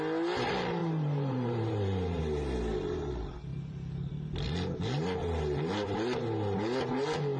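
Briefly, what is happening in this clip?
BMW M4's twin-turbo straight-six through an Armytrix valved exhaust, revved over and over: a few long sweeps up and down and many quick blips, with sharp crackles as the revs drop.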